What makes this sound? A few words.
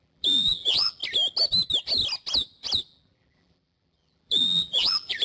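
magpie-robin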